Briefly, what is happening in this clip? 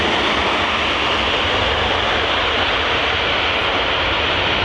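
Boeing 747-400 jet engines giving a steady, even roar as the airliner rolls out on the runway after landing, with its ground spoilers raised.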